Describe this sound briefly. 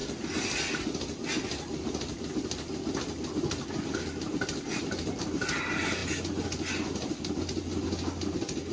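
Milking parlour machinery running: a steady low rumble and hum, with scattered clicks and a couple of short hisses.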